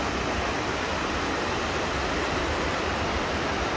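Wind buffeting the microphone outdoors: a steady rushing noise with an uneven low rumble.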